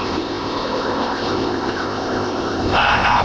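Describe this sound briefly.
Steady road and wind noise of a vehicle moving at highway speed, heard from inside the cab with wind buffeting the microphone.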